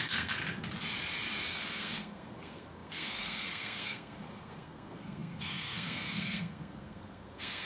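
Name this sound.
spray can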